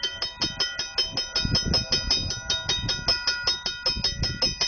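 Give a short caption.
Grade-crossing bell ringing rapidly and steadily at a crossing, while an approaching Union Pacific locomotive's multi-note air horn sounds its crossing signal.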